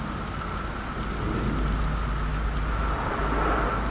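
A steady hiss and low rumble with scattered faint crackles and a faint held tone, forming an ambient noise texture.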